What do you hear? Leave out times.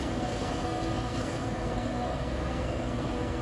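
Claas self-propelled forage harvester running at work, chopping maize and blowing it into a trailer: a steady mechanical drone with a constant whine, mixed with a compact tractor's engine.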